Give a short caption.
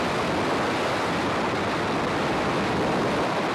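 Steady, loud rush of freefall air buffeting a helmet-mounted camera's microphone during a skydive.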